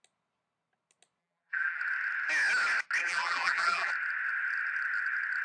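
Military jet cockpit intercom audio: a steady, narrow-band radio hiss cuts in abruptly about two seconds in, after a few faint clicks, with tinny aircrew voices over it.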